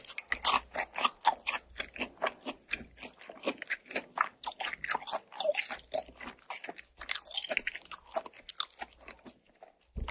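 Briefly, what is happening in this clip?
Close-miked chewing of food: irregular crisp crunches and wet mouth sounds, bite after bite.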